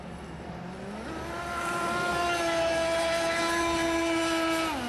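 Delta Force CMB 91RS RC racing catamaran running at speed, its motor giving a high, steady whine. The pitch climbs about a second in, holds level at full throttle, then drops near the end as the throttle comes off.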